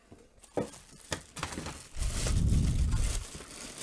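A thin plastic bag used as packing wrap, crinkling and rustling as it is handled, with scattered small crackles at first and a louder stretch of crumpling about two seconds in.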